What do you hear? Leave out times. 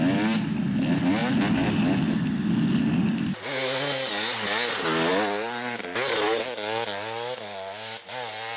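KTM 300 XC-W dirt bike's single-cylinder two-stroke engine with full FMF exhaust, revving up and down under load as the bike rides and spins its rear wheel in snow. The engine note rises and falls repeatedly and cuts off abruptly and picks up again several times.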